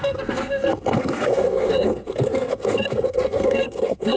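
Minelab Gold Monster metal detector's audio in full manual mode: a steady threshold hum with uneven ground chatter in it as the small round coil is swept over the gravel, with scattered scrapes and clicks from the coil brushing the rocks.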